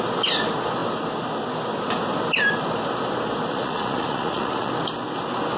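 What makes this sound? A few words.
canary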